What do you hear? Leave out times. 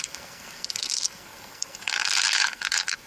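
Scattered small clicks and taps of close handling.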